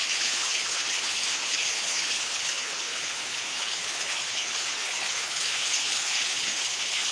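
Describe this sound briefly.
Heavy typhoon rain falling steadily, a dense even hiss of rain on the ground and thatched roofs.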